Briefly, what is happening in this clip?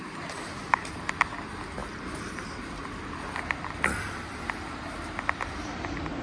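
Low, steady engine noise from idling emergency vehicles on a street, slowly growing a little louder, with a handful of sharp clicks scattered through it.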